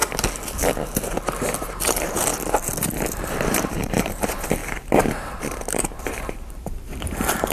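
Headrest seat cover being pulled snug and its Velcro strap fastened by hand: faint crinkling and crackling with many small scattered clicks, and one sharper click about five seconds in.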